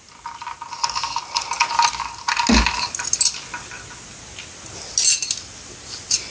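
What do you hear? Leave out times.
Light clinks and rattles of handling close to a phone's microphone.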